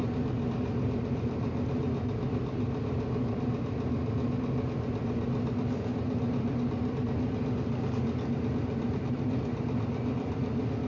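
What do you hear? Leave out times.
Steady mechanical hum at an even level, with a few faint clicks.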